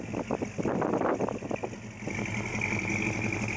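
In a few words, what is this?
car engine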